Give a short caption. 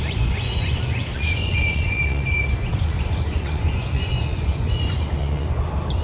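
Outdoor ambience: several birds chirping and calling.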